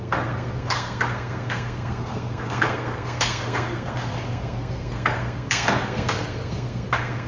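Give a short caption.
Table tennis ball clicking off rubber paddles and the table during rallies.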